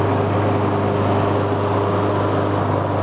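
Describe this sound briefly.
Walk-behind lawn mower's single-cylinder engine, just started, running steadily at its governed speed now that a new governor spring is fitted.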